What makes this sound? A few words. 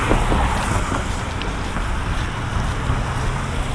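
road traffic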